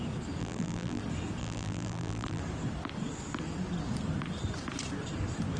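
A tennis ball bouncing on a hard court: five faint, sharp taps about half a second to a second apart in the second half, over low outdoor background noise.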